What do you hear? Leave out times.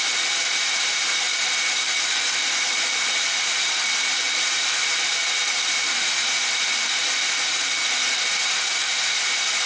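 Small Lego Technic electric motors whining steadily through plastic gearing as the model spider crane moves.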